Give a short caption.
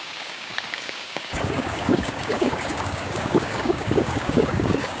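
Steady rain falling through trees and onto a camouflage bedchair cover, an even hiss with scattered drop ticks.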